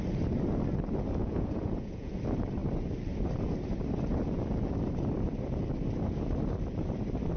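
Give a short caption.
A 4x4 tourist vehicle driving fast on a dirt track: steady engine and road noise under heavy wind buffeting the microphone.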